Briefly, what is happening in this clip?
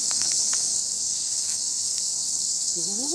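Steady high-pitched insect chorus buzzing without a break.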